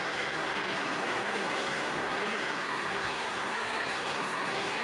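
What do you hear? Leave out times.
Freight cars of a Florida East Coast Railway train rolling past, steel wheels on the rails making a steady, continuous noise with a thin high tone that wavers in pitch.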